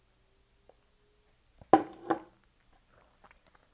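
Tarot cards being handled: two sharp snaps of the cards about two seconds in, then light clicks and rustles as a card is drawn from the deck.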